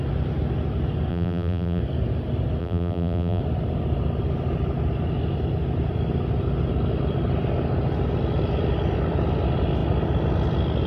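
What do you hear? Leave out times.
Engine running steadily: a low droning hum with several deep tones.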